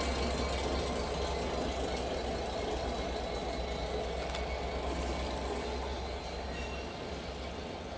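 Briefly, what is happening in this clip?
Departing diesel-hauled train: coaches and a trailing Class 67 locomotive roll past, wheels running on the rails over a steady low diesel engine drone.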